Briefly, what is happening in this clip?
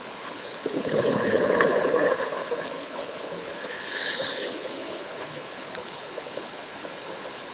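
Scuba diver's regulator breathing underwater.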